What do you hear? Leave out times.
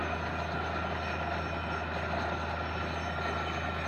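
Truck-mounted borewell drilling rig running steadily: a constant loud engine drone with mechanical clatter from the rig.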